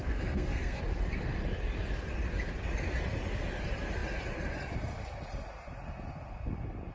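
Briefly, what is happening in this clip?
Class 88 locomotive running past close by with a long intermodal container freight train.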